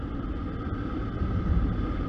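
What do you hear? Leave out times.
Steady wind rush and road noise from a KTM RC 200 sport motorcycle under way at about 60 km/h, with its single-cylinder engine running underneath.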